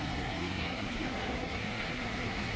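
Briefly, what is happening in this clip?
Dual-sport motorcycle engine running at a steady road speed under wind rush, its engine note rising and falling with the throttle a few times.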